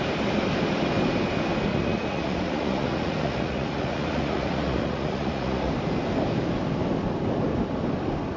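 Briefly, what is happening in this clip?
Car driving: steady road and engine noise, with a faint whine that drifts slowly up and down in pitch.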